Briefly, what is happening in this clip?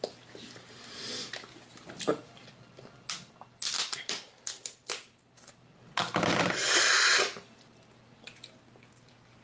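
Cooked lobster shell being cracked and pulled apart by hand: scattered cracks, snaps and tearing sounds, with chewing between them.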